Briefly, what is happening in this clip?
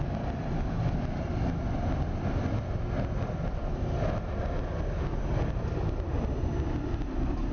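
Biomass burner at full fire, its flame jet and blower making a loud, steady low rumble without a break.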